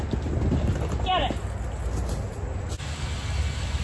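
A dog's paws thud quickly as it runs out of a fabric agility tunnel and across the grass. A short, high voice call comes about a second in.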